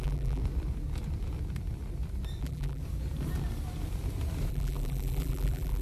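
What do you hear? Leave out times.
Steady low rumble of a car driving over stone paving, heard from inside the cabin: tyre and engine drone with no distinct events.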